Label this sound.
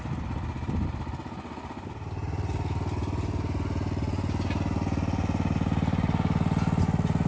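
small engine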